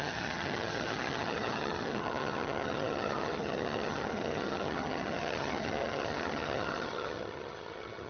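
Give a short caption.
Amtrak GE P42DC passenger locomotive's air horn blowing about six blasts for a level crossing, most of them long, over the steady ringing of the crossing bell.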